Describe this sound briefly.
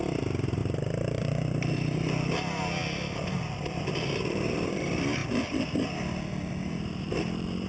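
Dirt bike engines running and revving as a group of off-road motorcycles ride, heard from a camera on one of the bikes, with the engine pitch rising and falling as the riders work the throttles.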